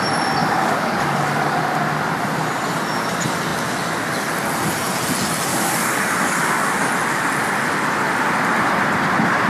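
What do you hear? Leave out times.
Steady traffic noise from vehicles crossing the bridge, an even wash of sound with no single vehicle standing out.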